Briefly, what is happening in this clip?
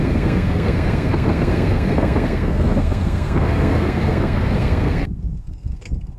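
Wind buffeting the microphone of a handlebar camera on a mountain bike speeding down a paved road: a loud, steady roar.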